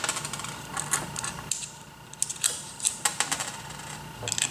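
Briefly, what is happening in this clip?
Small metal screws and hardware clicking and clattering in irregular clusters as they are handled and fitted by hand onto an HDPE plastic robot base plate.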